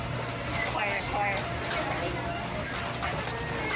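Ride interior heard without its soundtrack: a steady low hum with a few sharp clicks scattered through it, and brief murmured voices of other riders about a second in.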